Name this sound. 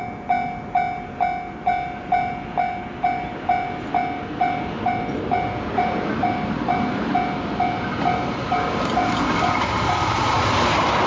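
crossing bell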